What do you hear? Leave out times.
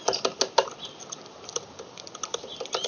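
Small songbirds at a seed feeder giving many short, faint chirps, with scattered light clicks and taps mixed in.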